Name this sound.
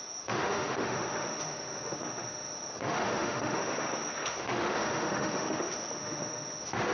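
fireworks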